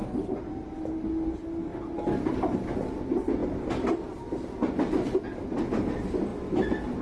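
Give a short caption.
115 series electric train running, its MT54 traction motors loud under the floor, heard from the driver's cab, with the wheels clicking and knocking over turnouts and rail joints.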